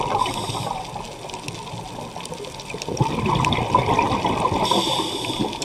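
Muffled underwater water noise, gurgling and crackling, growing louder about two and a half seconds in.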